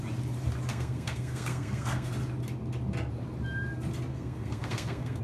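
Steady low hum inside a ThyssenKrupp traction elevator car as it sets off upward, with scattered light clicks and knocks.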